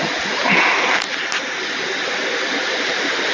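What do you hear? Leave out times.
Mountain stream running steadily.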